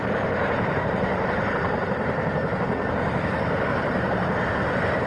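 Boeing Chinook tandem-rotor helicopter running loud and steady on the ground just before lift-off: the rapid beat of its two rotors over the whine of its twin turboshaft engines.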